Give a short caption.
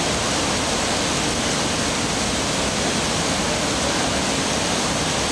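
Dense artificial indoor downpour: water streaming from ceiling valves onto a grated floor, giving a steady, even hiss of heavy rain that does not change in level.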